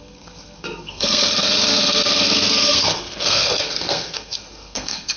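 Electric sewing machine running and stitching a short seam for about two seconds, starting about a second in, finishing the edge of a kurti placket strip. A few light clicks follow.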